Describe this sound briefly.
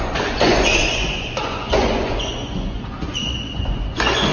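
Doubles squash rally: the hard rubber ball cracks off racket strings and smacks against the court walls and floor in an irregular run of sharp hits, each with a short ring. Short squeaks of court shoes on the hardwood floor come between the hits.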